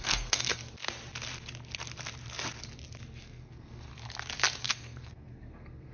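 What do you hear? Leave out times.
Plastic film wrapper of a convenience-store salmon onigiri torn and crinkled in several short bursts, with crunchy bites into the crisp nori-wrapped rice ball. A faint low hum runs underneath.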